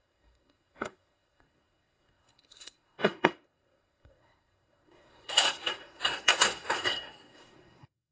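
Ball bearings and a metal shaft clinking together as they are handled: a few single clinks, then a dense rattling run of clinks for about three seconds that cuts off suddenly.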